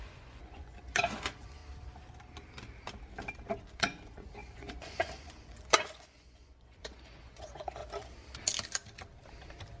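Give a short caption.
Rusty cast-iron charcoal iron and its loose broken parts being handled on a workbench and worked with pliers: irregular metal clinks, scrapes and knocks, with a few sharper knocks.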